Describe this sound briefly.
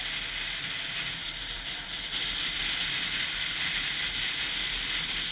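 Yamaha YZF-R6 inline-four motorcycle being ridden at a steady pace, its engine running under heavy, steady wind rush on a bike-mounted GoPro's microphone.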